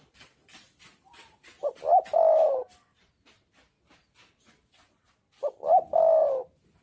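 Spotted dove cooing: two phrases about four seconds apart, each two short notes followed by a longer note that falls in pitch.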